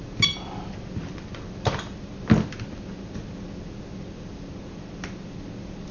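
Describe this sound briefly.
Hands handling a small drone and its cable on a workbench: a few sharp clicks and knocks.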